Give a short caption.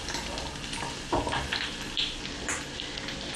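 Butter sizzling faintly as it melts in a hot nonstick wok, with scattered soft scrapes and taps of a silicone spatula pushing it around.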